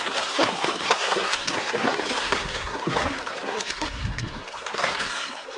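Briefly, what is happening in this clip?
A hooked chinook salmon thrashing and splashing in shallow river water as it is drawn in on the line, in irregular splashes throughout.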